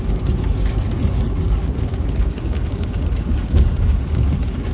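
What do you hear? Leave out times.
Car driving on a wet road in the rain, heard from inside the cabin: a steady low rumble of engine and tyres with a hiss of spray and rain.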